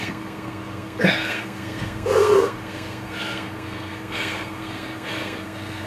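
A man's strained breathing through the pain of stitching his own cut hand: a sharp intake about half a second in, a short grunt just after, then hard breaths through the nose about once a second.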